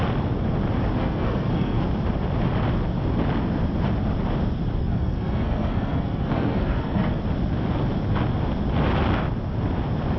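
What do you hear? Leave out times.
Wind buffeting the microphone of a camera carried while kite foiling: a loud, steady rush heaviest in the low end, with brief hissier surges now and then.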